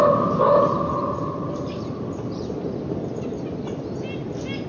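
Two metallic clangs about half a second apart near the start, each ringing on in one clear tone that fades away over a couple of seconds. Then small birds chirping, with a quick run of repeated calls near the end.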